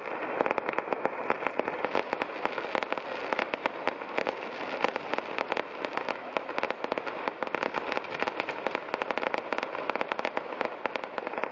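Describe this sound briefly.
Fireworks display: aerial shells bursting and a firework waterfall of sparks, heard as a dense, unbroken crackle of many rapid pops and bangs at an even level.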